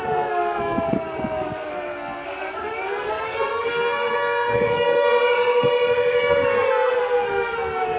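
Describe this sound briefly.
Air-raid siren sounding the rising-and-falling warning wail.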